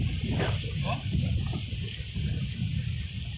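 Wind noise on the microphone over choppy sea water sloshing around a person standing waist-deep, with a short shout about half a second in.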